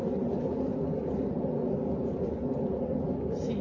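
A paint spinner starting abruptly and running at a steady speed, turning a wet acrylic pour canvas: a steady rumbling whir.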